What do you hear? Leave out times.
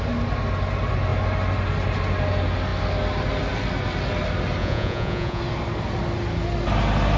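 Engine of a slow-moving parade float running steadily, a continuous low drone.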